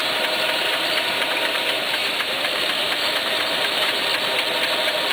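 Lasermax Roll Systems Stack 2030 cut-sheet line running: a steady, dense mechanical noise with fast fine ticking as printed sheets travel along the belt conveyor and drop onto the stack.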